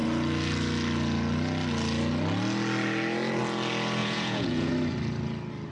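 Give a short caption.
Mud truck engine revving hard, its pitch climbing and dropping over and over.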